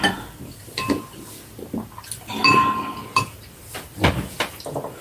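Metal spoons clinking against porridge bowls: several light clinks, the loudest one ringing a little under three seconds in.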